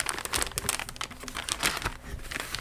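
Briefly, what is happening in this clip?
A shipping package being torn open by hand.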